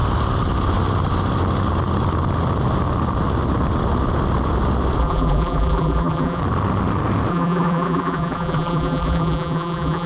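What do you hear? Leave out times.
Stearman biplane's radial engine running steadily in flight, with rushing wind over the wing-mounted camera.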